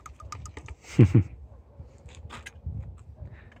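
Light clicks and clacks of a shotgun being handled and reloaded between shots, in an irregular run over the first three seconds, with a short murmured syllable about a second in.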